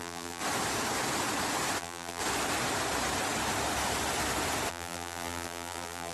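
Floodwater rushing fast down a swollen, muddy stream after heavy rain: a steady, even rush of water.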